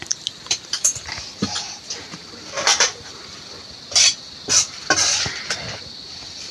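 Steel spoons, plates and pots clinking and scraping as food is served. First comes a run of light taps, then several louder clinks and a short scrape about halfway through.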